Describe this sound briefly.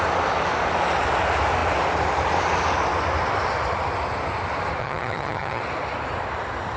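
City traffic: a vehicle's engine rumble and tyre hiss passing.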